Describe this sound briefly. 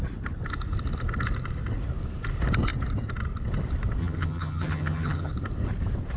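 Wind rushing over the microphone of a camera riding on a moving bicycle, a steady low rumble with irregular clicks and rattles scattered through it.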